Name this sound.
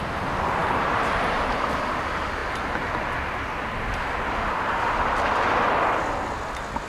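car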